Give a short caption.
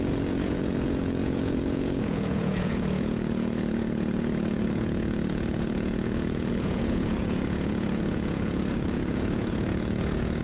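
Racing kart engine running hard.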